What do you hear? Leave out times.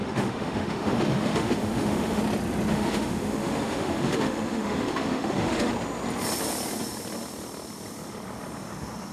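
Monte Generoso Railway rack railcar rolling slowly past close by, its wheels clicking over the rail joints and rack.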